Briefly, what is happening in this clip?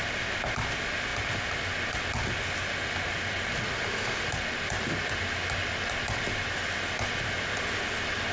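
Light, irregular clicks and taps of a stylus on a tablet's writing surface as an equation is handwritten, over a faint steady hiss.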